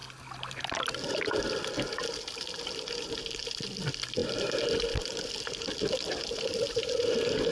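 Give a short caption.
Small sea waves splash against a waterproof camera at the surface.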